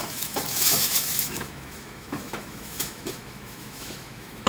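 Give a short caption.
Light clicks and taps from a clear plastic food container as soft durian flesh pods are handled and laid in it.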